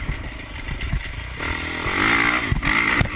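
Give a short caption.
Honda motocross bike's engine revving up and falling back again and again as it is ridden on a dirt track, heard from on the bike. Sharp knocks and rattles come in clusters along the way.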